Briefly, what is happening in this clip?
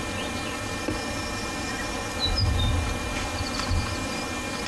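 Small bird calling with a string of short high chirps over a quiet outdoor background.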